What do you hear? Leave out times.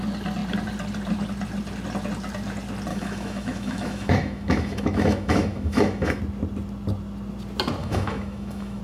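Gasoline poured from a plastic gas can into a generator's plastic fuel tank.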